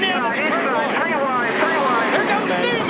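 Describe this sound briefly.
Several voices talking excitedly over one another, over the steady drone of stock-car engines on a race broadcast.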